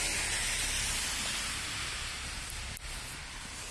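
Steady hiss of noise on the phone's microphone outdoors in the snow, fading gradually, with a faint click about three seconds in.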